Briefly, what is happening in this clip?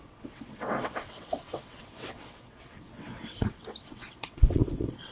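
Cardboard trading-card boxes and cards being handled by hand: scattered light clicks, taps and scrapes, with a few sharper knocks and brief faint squeaks.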